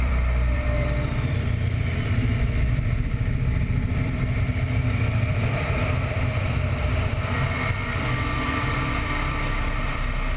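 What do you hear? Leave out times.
Radial engine of an open-cockpit biplane droning steadily in flight, with air rushing past a camera mounted out on the wing.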